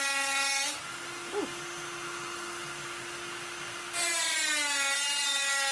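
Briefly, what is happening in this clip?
A rotary tool with a cut-off wheel cutting through a sheet-metal case panel.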